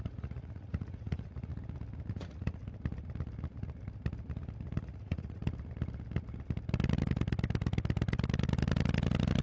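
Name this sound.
motorcycle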